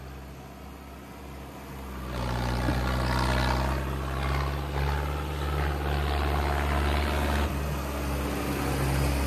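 Tractor diesel engine running lightly, then from about two and a half seconds in working hard under load as the two-wheel-drive tractor climbs a steep dirt mound, with the hiss of the spinning rear tyres throwing dirt; the sound drops back just before the end.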